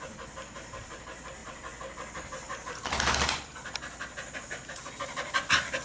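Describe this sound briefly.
Dog panting fast and regularly with its mouth open, quick short breaths in and out: the dog is cooling itself after running in summer heat.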